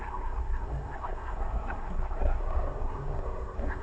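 A steady low drone with a scattered run of short, quick squeaks or chirps over it.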